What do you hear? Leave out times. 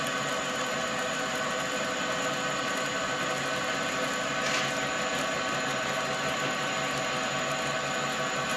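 Okuma lathe running, its headstock gearing giving a steady multi-toned whine as the chuck turns a steel shaft.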